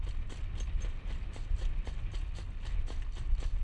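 Standardbred harness horse's hooves clip-clopping on a paved lane as it pulls a jog cart, an even, quick rhythm of about four to five hoof strikes a second, over a steady low rumble.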